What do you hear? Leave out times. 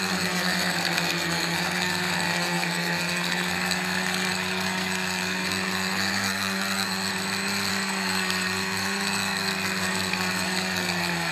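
H-frame quadcopter's electric motors and propellers humming steadily, heard close up through the onboard camera's microphone.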